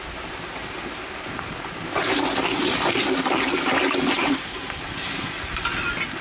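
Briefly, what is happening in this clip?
Dark soy-and-oyster-sauce mixture bubbling and sizzling in a metal pot.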